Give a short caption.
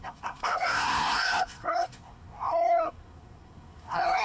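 A fox screaming.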